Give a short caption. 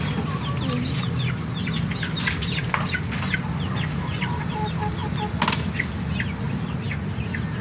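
Domestic chickens clucking now and then over a steady low background noise.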